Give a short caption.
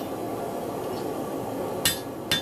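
Hand hammer striking red-hot steel on the anvil and a cone mandrel, each blow a sharp metallic clank with a short ring.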